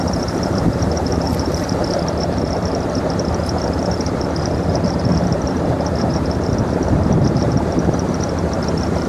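Southerly 95 sailing yacht's inboard diesel engine running steadily while motoring under way, with a rapid high-pitched pulsing chirr over it throughout.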